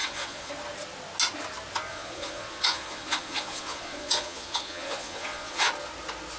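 Sharp clicks and knocks, the loudest about every second and a half, with smaller ticks and light handling noise between them, as a car head unit is turned over in the hands.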